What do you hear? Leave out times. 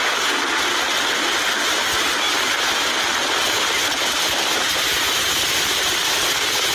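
Steady heavy rain: an even, unbroken hiss.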